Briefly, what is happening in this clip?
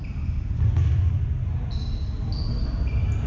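Basketball play on an indoor court: many short, high sneaker squeaks on the floor, with a few ball bounces over a steady low rumble.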